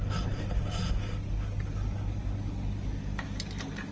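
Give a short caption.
Steady low hum under scattered clicks and rubbing.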